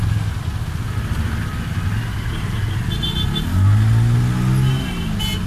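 Motor vehicle engines running steadily. About three and a half seconds in, a small pickup truck's engine passes close and gets louder, its pitch rising and then falling.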